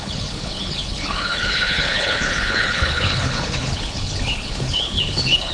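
A horse whinnying once, a drawn-out call of about two seconds starting about a second in, with short high chirps before and after it.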